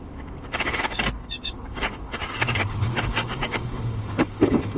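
Hand deburring tool scraping the burr off the cut end of a copper refrigerant line: light irregular metal scrapes and clicks, with a longer scrape about a second in. The sharp edge is being removed so it won't spoil the flare.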